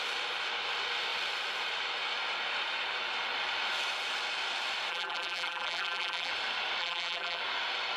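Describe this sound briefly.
Oxy-fuel gas torch flame hissing steadily while brazing the break in a steel sword blade with a brass filler rod.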